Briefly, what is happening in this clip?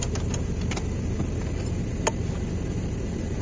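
Steady low rumble of machinery running, with scattered light clicks and taps.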